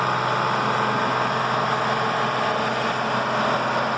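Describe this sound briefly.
Heavy engine of well-drilling site machinery running steadily.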